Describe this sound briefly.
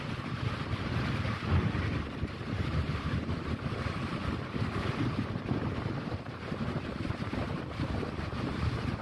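Ride noise inside a moving city bus.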